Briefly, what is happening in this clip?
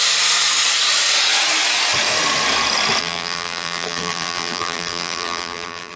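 A power tool cutting.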